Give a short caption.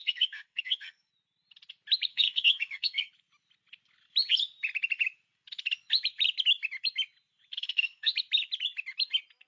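Stripe-throated bulbul singing.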